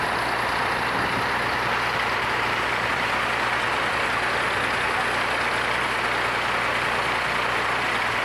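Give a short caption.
Rushing water of a fast mountain stream with a vehicle engine running steadily underneath.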